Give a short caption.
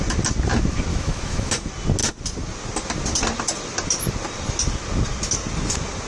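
Irregular sharp metal taps and clicks from a hammer and punch striking a Delco starter motor's Bendix drive held in a bench vise, with the metal parts knocking as the drive is handled, over a steady low background rumble.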